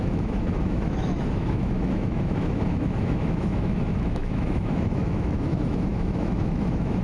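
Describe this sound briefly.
Airbus A340-600 cabin noise heard at a window seat over the wing: a steady, loud rumble of the four Rolls-Royce Trent 500 engines and the airframe as the airliner rolls along the ground, holding level with no spool-up.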